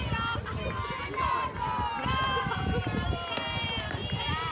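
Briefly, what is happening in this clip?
Many girls' voices shouting and chanting softball cheers from the field and dugout, overlapping high calls and drawn-out notes.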